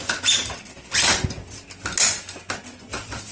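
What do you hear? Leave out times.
Metal parts of a Weatherby PA-459 pump-action 12-gauge shotgun being worked by hand: several short sliding clacks.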